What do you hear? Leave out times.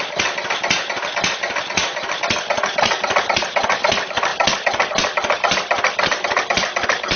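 Clunky old engine idling, with a fast, even clatter of mechanical ticks and knocks that holds steady throughout.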